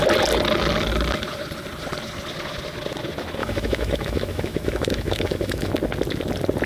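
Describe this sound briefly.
White powder in a glass beaker reacting violently with poured water.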